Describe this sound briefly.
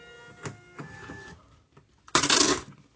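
Dymo LabelWriter 4XL thermal label printer feeding out a shipping label.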